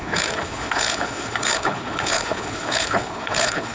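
Ratchet wrench clicking in short runs, repeated about every half second, as it turns the locking nut off the top of the strut.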